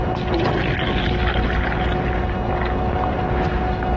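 Distilled water poured faintly into a plastic cup, over a faint steady hum.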